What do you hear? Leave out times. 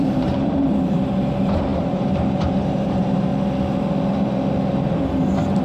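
Mini excavator's diesel engine running steadily with the hydraulics under load, its pitch wavering slightly as the bucket digs out a tree stump. A few faint knocks.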